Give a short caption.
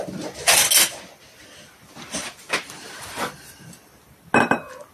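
A metal spoon clinking and scraping against an opened tin can and a glass bowl as canned sweet corn is spooned out, in irregular clinks and knocks.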